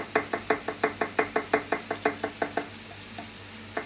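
Chef's knife chopping fast on a wooden cutting board, about six knocks a second. The chopping stops for about a second near the end, then starts again.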